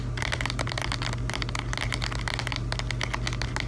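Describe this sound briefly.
Fingernails tapping and scratching on the clear plastic packaging of a pack of gel pens, with the plastic crinkling: quick, irregular clicks throughout.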